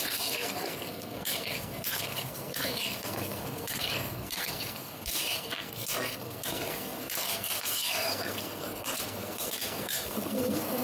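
Metal spatula scraping and knocking against a pot as prawns are stirred and fried down in a thick spice masala, over a steady sizzle of the frying. The scrapes come irregularly and grow sparser near the end.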